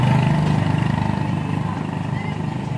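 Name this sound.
vehicle engine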